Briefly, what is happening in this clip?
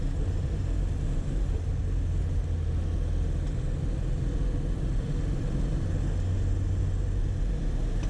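1989 Chevrolet Chevette 1.6 SL's four-cylinder engine heard from inside the cabin on the move.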